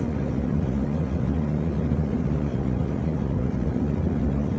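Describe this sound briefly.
Steady machinery hum with a low drone from equipment around an electrical control cabinet.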